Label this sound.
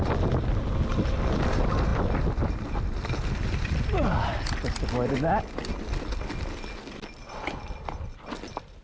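wind noise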